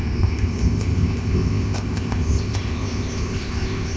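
A few faint, small clicks as a wire's ring terminal and nut are worked onto a winch motor's terminal stud by hand, over a steady low hum.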